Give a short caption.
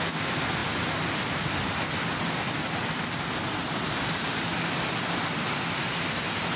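Heavy rain falling in a steady downpour, a dense, even hiss that does not let up.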